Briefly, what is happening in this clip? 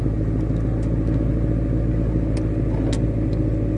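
Small boat's engine running steadily: an even, low, pitched drone that holds the same pitch throughout.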